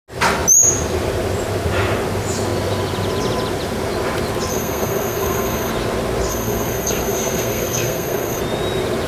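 Birds calling: a loud, short, high-pitched call about a second in and another near ten seconds, with fainter scattered chirps and a couple of quick trills between them. A steady low hum of background noise runs underneath.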